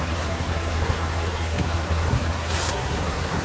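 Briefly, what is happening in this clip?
River water rushing steadily, with the low, even hum of a machine's engine running underneath.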